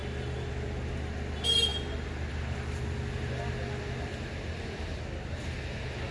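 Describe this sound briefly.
Busy street ambience: people talking and chattering over a steady low hum of engines and traffic.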